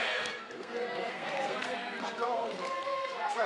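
Several voices shouting and calling over one another at a youth football match, as spectators and players react to a goalmouth scramble.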